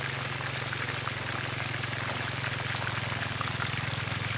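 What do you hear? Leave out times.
River fish frying in hot cooking oil in a pan: a steady sizzle broken by a few sharp pops of spitting oil.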